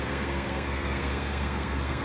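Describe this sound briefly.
Hitachi RHN diesel railcar under way, heard from on board: the engine runs with a steady drone over wheel and rail noise.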